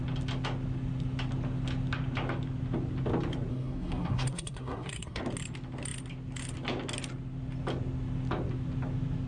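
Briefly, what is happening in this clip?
Steel tie-down chains clinking and rattling against each other and the trailer's wooden deck as they are handled, with irregular clicks of a ratchet chain binder being worked to tension them. A steady low hum runs underneath.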